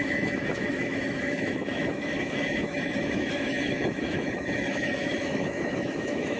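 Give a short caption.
A boat's engine droning steadily with a constant high whine on top, over the rush of river water along the hull.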